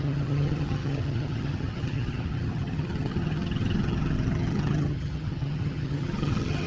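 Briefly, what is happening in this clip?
Street traffic passing close by.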